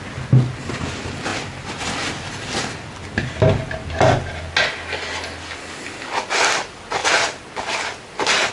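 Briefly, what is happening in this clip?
Paper towel rubbing and rustling over a painted 3D-printed plastic helmet as it is wiped.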